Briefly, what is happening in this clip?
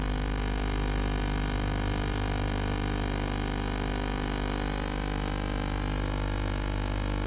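A steady drone of many held tones from low to high, unchanging in loudness.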